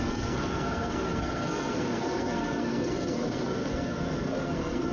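Gallmeyer & Livingston surface grinder running with its hydraulic power feed on: a steady machine hum with a constant high whine over a low rumble.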